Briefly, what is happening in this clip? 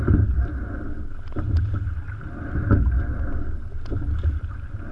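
Single racing scull under oar.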